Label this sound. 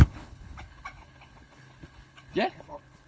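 body fall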